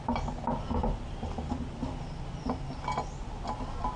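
Motorcycle stator coil assembly being handled and seated into the engine side cover. A series of light clicks and knocks of the parts meeting: three sharper ones in the first second, then fainter ones.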